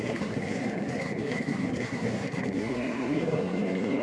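A car engine idling with a steady rumble, a little stronger near the end.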